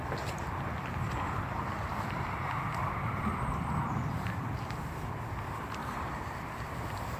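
Steady outdoor background noise with a low, fluctuating rumble from wind on the microphone, and a few faint clicks.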